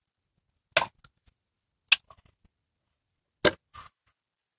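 Three sharp knocks, one to one and a half seconds apart, as a water pump housing stuck on its O-ring seal is worked loose by hand.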